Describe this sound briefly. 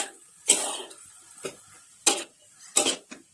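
Shredded jicama landing in a hot wok with a short sizzling rush.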